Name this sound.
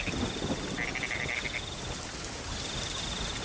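frog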